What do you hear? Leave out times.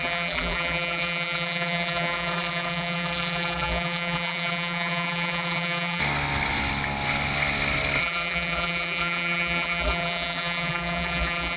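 Motorboat's outboard motor running steadily under way.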